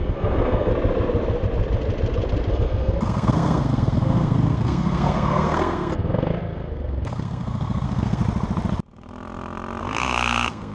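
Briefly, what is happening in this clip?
Enduro motorcycle engine being ridden hard, its revs rising and falling again and again, heard close up from a helmet-mounted camera.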